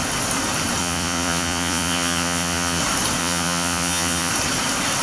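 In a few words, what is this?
ambient noise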